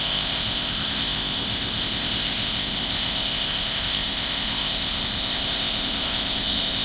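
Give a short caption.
Portable bandsaw mill sawing lengthwise through a squared log: its engine runs steadily under load under the hiss of the band blade in the wood.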